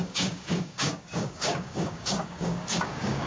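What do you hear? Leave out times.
Steam locomotive working a freight train.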